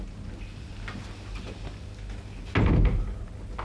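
A wooden door shut with a single firm thud nearly three seconds in, with a few faint small knocks before it.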